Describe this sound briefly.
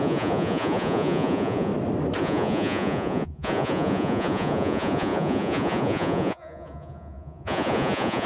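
Several rifles firing together on an indoor range: rapid, overlapping shots that echo off the walls.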